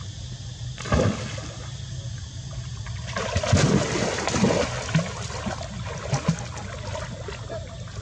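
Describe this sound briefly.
Water splashing and sloshing in a stone pool as monkeys move through it, in irregular bursts.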